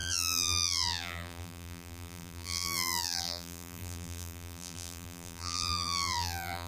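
Newborn kitten, about three days old, mewing: three thin, high cries, each falling in pitch over about a second, spaced about three seconds apart.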